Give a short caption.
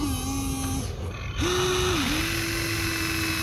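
Huina 1593 RC excavator's electric motors and gearboxes whining in many short stop-start bursts as its boom, arm and bucket move.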